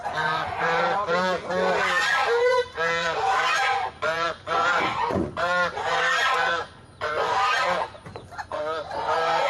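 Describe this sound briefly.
Domestic geese honking over and over, in clusters of calls with short gaps between them.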